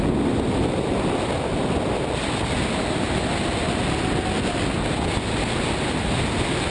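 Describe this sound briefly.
Steady wind rush buffeting an outside-mounted camera, with tyre and road noise, from an all-electric 1995 BMW M3 race car lapping at speed; there is no combustion engine note.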